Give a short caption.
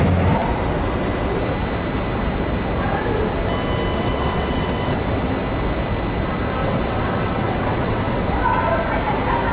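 Electric passenger trains running through a station platform: loud, steady rail and wheel noise with brief wheel squeals.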